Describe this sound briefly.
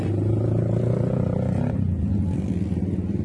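Underbone motorcycle engines running and revving, their pitch rising and falling several times as the throttle is worked.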